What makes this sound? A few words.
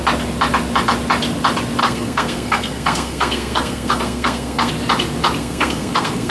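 clicking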